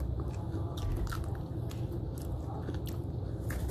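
Close-up eating sounds: biting and chewing roast chicken, with scattered small clicks and rustles as fingers pick food off a plastic sheet, and a dull bump about a second in. A steady low hum runs underneath.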